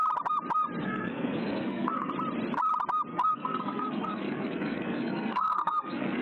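Zebra dove (perkutut) cooing: short bursts of quick, hooked notes, repeated several times with pauses between them, over a steady background noise.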